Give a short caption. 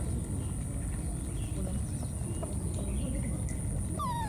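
Baby macaques giving short, high coo calls, each one rising and falling.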